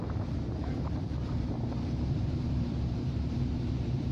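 Steady low drone of a boat's engine with a held hum, under wind buffeting the microphone and the wash of water.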